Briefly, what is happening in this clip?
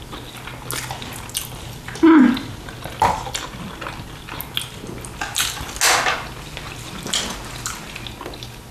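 Close-miked chewing and biting of a sushi meal: scattered small wet clicks and smacks of mouths and food.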